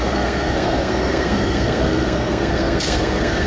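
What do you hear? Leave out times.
Large farm tractor diesel engines working and revving under load.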